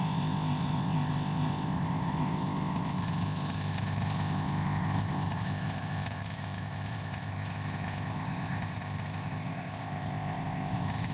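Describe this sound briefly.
Engine of a Rapid Spezial single-axle tractor running steadily as it pulls a loaded hay wagon.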